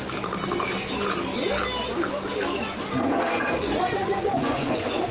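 Close-miked mouth sounds of eating into a microphone: a run of small wet clicks and smacks, with a louder noisy burst about three seconds in.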